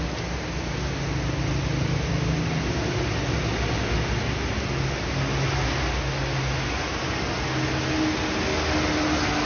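A vehicle engine running at a steady idle: a continuous low hum.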